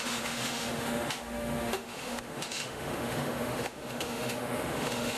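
Popcorn being scooped out of a popcorn machine's cabinet into a paper bag: a continuous crackling, scraping rustle with many small clicks, over a steady low hum.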